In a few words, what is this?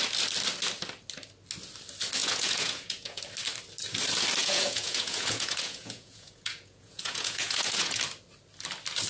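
paper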